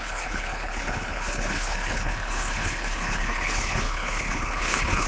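A bulldozer's engine running steadily at a distance, a constant low rumble.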